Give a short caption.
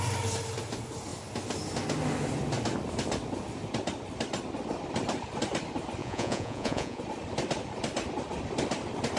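Two trains passing each other at speed on adjacent tracks, heard from the doorway of one.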